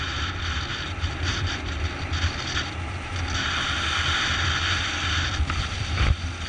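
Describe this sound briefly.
Motorbike on the move.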